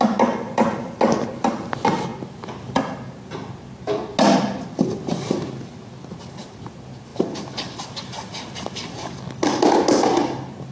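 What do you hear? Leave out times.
A performer's wordless gibberish vocal sounds mixed with short taps and knocks from props and movement on a stage floor, coming in irregular bursts with gaps between.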